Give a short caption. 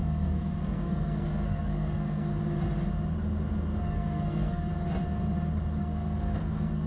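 Cat 305.5E mini excavator's diesel engine running steadily under working load, with a hydraulic whine that shifts in pitch now and then as the boom and bucket move. A couple of short sharp knocks come from the bucket digging in rocky ground.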